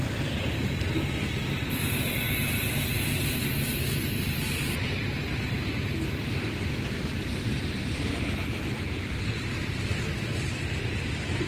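Loaded coal hopper cars of a unit coal train rolling past, a steady rumble of steel wheels on rail. About one and a half seconds in, a high hiss joins for a few seconds.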